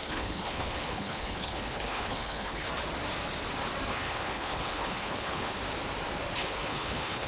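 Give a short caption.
Insects calling.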